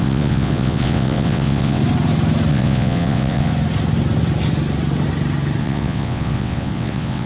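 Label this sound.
vehicle engine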